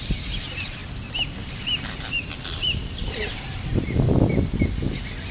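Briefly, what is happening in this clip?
Water birds calling over and over in short honking calls.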